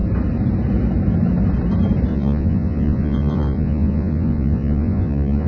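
Steady low rumble and hum of a tanker under way in heavy seas: ship's engine drone mixed with wind and sea noise.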